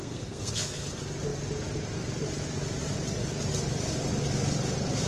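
A steady low motor hum, like a vehicle engine running at a distance, growing gradually louder, with a brief rustle of dry leaves just under half a second in.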